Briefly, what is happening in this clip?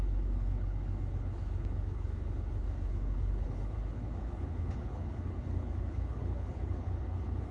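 JR Shikoku 1000 series diesel railcar pulling away and gathering speed, heard from behind the driver's cab.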